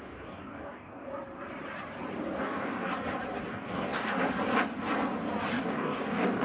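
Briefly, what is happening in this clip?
Military jet engine noise from a fighter flying a display overhead, a loud steady rushing.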